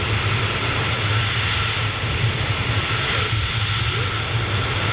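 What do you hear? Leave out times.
Steady wind noise on the camera microphone.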